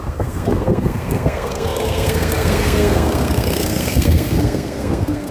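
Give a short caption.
Road traffic on a mountain highway heard from a moving bicycle.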